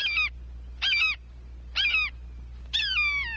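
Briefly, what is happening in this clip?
Animal calls.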